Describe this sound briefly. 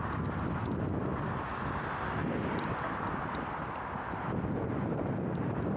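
Steady rush of wind buffeting the microphone of a camera on a moving bicycle, mixed with the noise of road traffic.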